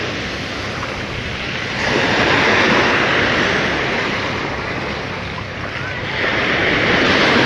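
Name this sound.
ocean waves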